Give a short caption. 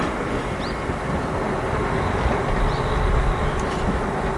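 JR Hokkaido KiHa 261-1000 series diesel express train running past, a dense rumble with wheels clattering over the rail joints. The sound slowly fades as the train draws away.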